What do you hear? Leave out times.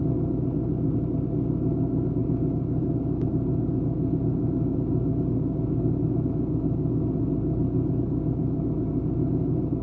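Steady low hum of an idling car, heard from inside the cabin.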